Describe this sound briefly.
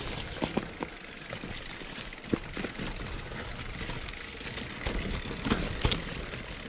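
Mountain bike rolling fast down a dirt trail covered in dry leaves: a continuous rough rush of tyres over leaves and soil, with frequent sharp knocks and rattles from the bike as it hits bumps, roots and stones.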